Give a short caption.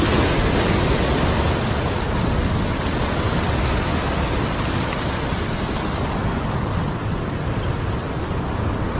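Heavy surf surging and foaming against a rock ledge: a continuous loud rush of breaking water, with wind buffeting the microphone.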